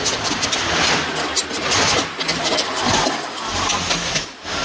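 Irregular clicks, taps and rustling of hands working among the wiring and parts behind a car's removed dashboard, with a few sharper knocks.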